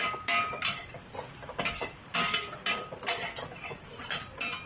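Two steel spatulas scraping and clinking against a flat steel griddle as the cook turns and gathers pieces of grilling offal. It is a quick, uneven run of about a dozen ringing metallic scrapes and taps, two or three a second.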